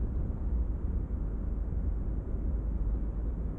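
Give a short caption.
Wind buffeting the microphone: a loud, steady low rumble that swells and dips.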